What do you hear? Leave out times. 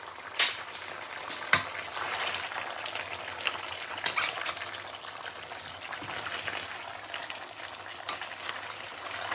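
Chicken, vegetables and wild garlic leaves sizzling in a stainless steel wok while being tossed with wooden spatulas: a steady frying hiss, with a few sharp knocks of the spatulas against the wok.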